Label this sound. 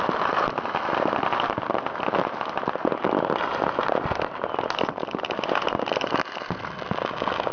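fireworks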